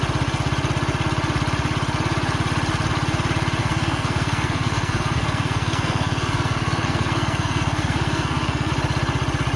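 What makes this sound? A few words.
vehicle engine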